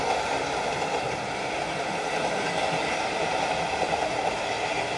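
Several OO-gauge model trains running at once around a layout, among them a Bachmann Class 25 diesel and a Wrenn A4 'Sir Nigel Gresley'. It is a steady rolling noise of model wheels on track and small electric motors.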